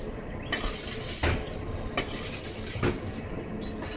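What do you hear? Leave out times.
A swordsmith's charcoal forge being worked.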